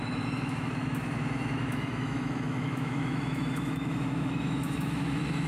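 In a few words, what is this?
diesel locomotive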